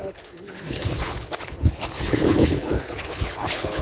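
A low cooing bird call about two and a half seconds in, over faint murmuring voices.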